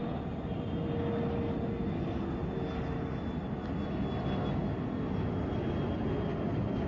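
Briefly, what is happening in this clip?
Bombardier CRJ1000 regional jet's twin rear-mounted turbofans at take-off power as it climbs out.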